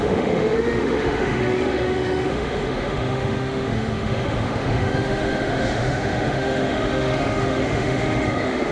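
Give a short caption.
Radio-controlled scale Scania truck's onboard sound module playing a simulated diesel truck engine running, its pitch shifting a little as the truck drives.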